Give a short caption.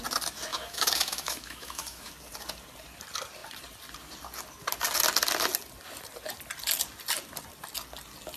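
Golden retrievers, an adult and a puppy, chewing and tearing a head of napa cabbage: irregular crisp crunching of leaves.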